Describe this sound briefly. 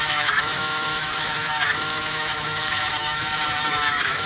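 Electric podiatry nail drill running steadily, its whine wavering in pitch as the burr is pressed against the toes to grind down thickened toenail and hard skin.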